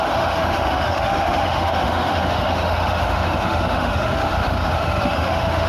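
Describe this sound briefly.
Tractor engine running steadily as it pulls and drives a Sunking potato digger lifting potatoes from the soil, a continuous low mechanical hum.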